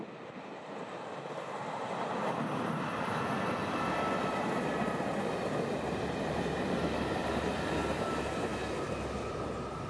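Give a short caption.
Croatian Railways electric multiple unit approaching and passing close by.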